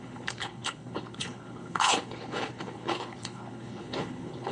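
Dehydrated okra chips being bitten and chewed: a series of sharp, dry crunches, the loudest about one and a half seconds in.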